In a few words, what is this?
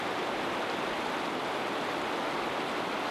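river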